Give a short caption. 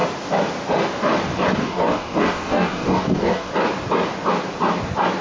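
Steam locomotive hauling a train away, its exhaust chuffing.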